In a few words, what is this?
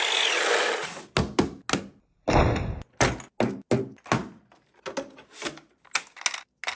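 RC truck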